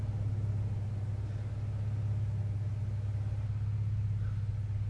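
Steady low rumbling drone from a horror film's soundtrack, unchanging throughout.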